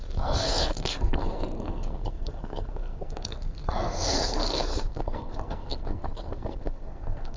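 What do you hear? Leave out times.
A person eating spicy instant noodles and boiled eggs close to the microphone: steady chewing and biting.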